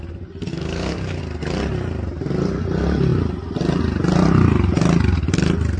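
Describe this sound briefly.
Small dirt bike engine revving up and down over and over, with several loud throttle surges as the front wheel is lifted into wheelies, easing back toward a lower drone between them.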